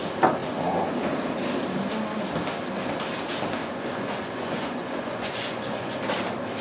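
Grooming scissors snipping the fur around a Shih Tzu puppy's face: a run of light, quick metallic snips at uneven spacing, with one sharper click about half a second in.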